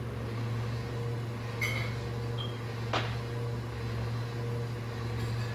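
Garbage truck engine running steadily, a constant low hum with a steady higher tone over it. A single sharp knock sounds about three seconds in.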